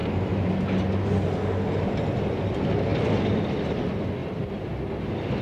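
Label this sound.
tram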